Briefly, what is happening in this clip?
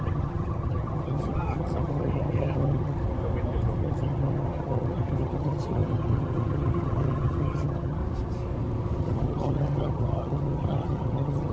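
Bristol RELH coach with ECW body heard from inside the saloon while under way: its rear-mounted engine running steadily with a low rumble and a steady whine, over passengers chatting.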